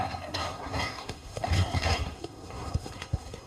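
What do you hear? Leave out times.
Steel grapple parts being handled and fitted together on a workbench: repeated metallic clinks and clanks of a black steel arm, rod and bolts.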